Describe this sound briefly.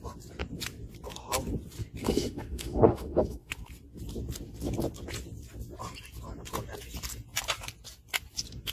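Irregular crackling clicks and soft thuds as a freshly caught fish is handled on a wet, muddy bank and unhooked.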